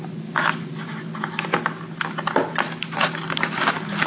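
A Jefferson nickel being pressed into its slot in a cardboard coin folder: scattered small clicks and scratches of the coin and board being handled, getting busier toward the end.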